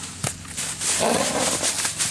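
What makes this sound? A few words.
horse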